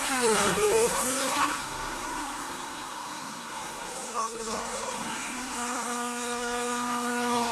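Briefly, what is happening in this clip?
Bauer router spindle on a CNC machine cutting into a wooden board, a steady high motor whine.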